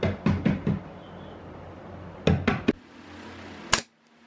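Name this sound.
nail gun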